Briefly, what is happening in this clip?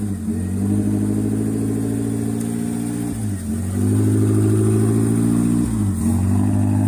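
BMW engine idling just after a cold start.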